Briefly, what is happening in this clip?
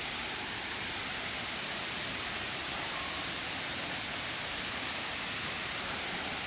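Steady rush of a tall waterfall's falling water: an even, unbroken hiss.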